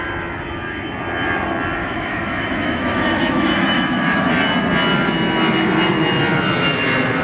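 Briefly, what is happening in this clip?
An Airbus A320-214's twin CFM56-5B turbofans at climb power as the jet climbs away: a loud, steady jet noise with a swirling, phasing sweep and a high fan whine that drops slightly in pitch as the aircraft recedes.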